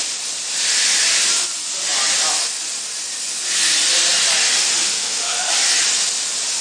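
CNC plasma torch cutting thin sheet metal: a loud, steady hiss of the plasma arc and its gas jet, swelling and dipping every second or so.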